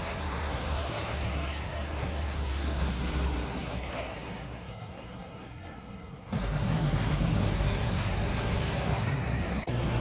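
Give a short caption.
Cars driving through a flooded road: a low engine hum over a steady rush and hiss of water thrown up by the tyres.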